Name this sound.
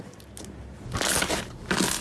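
slime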